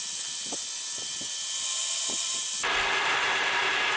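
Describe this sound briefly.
Milling machine taking a slot cut in a metal block with an end mill: a steady high-pitched hiss with a faint whine, scattered with irregular light clicks.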